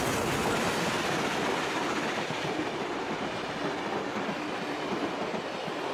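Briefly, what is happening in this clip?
Steam locomotive 5917, a 59 class 2-8-2, approaching and passing with its train, growing steadily louder.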